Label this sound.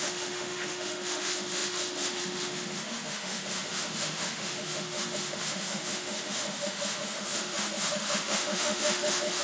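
machine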